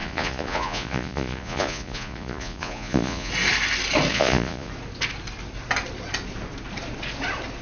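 Classroom handling noise as students get out paper: scattered small clicks and knocks, and a rustle a little past three seconds in that lasts over a second, with a faint low murmur under it.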